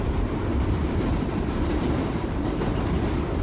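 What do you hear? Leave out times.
Bombardier R62A subway car running at speed through a tunnel, heard from inside the car: a loud, steady rumble of wheels on rails with a few faint clicks over rail joints.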